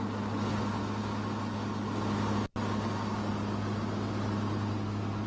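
The twin turboprop engines and propellers of a CASA C-212 Aviocar in flight, heard from inside the cockpit as a steady, even drone with a low hum under it. The sound cuts out for an instant about two and a half seconds in.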